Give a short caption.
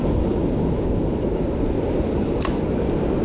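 Steady low rumble of wind on the microphone mixed with ocean swell washing against the rocks below.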